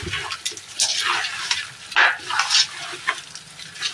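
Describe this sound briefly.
A hand mixing chicken with marinade and chopped herbs in a metal pot: irregular clinks and scrapes of bangles and fingers against the pot and a steel bowl.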